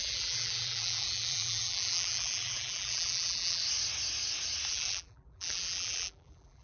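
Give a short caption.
Aerosol can of spray-on rubber coating spraying in long steady hisses, with several short breaks.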